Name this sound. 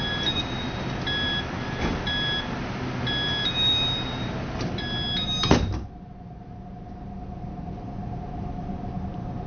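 train doors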